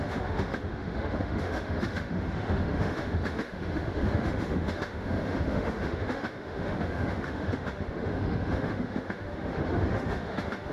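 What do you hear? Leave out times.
Passenger train coaches running at speed, heard from an open coach window: a steady rumble of wheels on the rails with a clickety-clack of wheels over rail joints.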